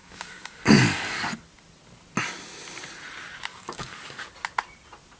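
Pages and endpapers of a thick hardcover book being turned and handled, soft paper rustles and small light taps. About half a second in, a brief sighing voice sound from the person handling it is the loudest thing.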